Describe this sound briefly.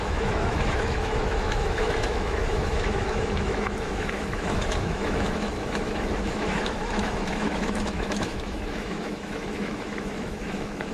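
Mountain bike tyres rolling over a dirt road, with a steady rumbling rush and scattered small rattles and clicks from bumps.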